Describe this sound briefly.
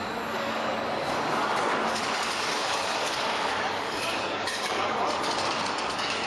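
Machinery of a steel slit-coil packing line running as a coil is handled.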